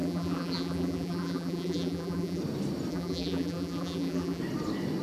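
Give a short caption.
Small birds chirping in short, high notes scattered throughout, over a steady low rushing background noise, with a couple of sharp clicks.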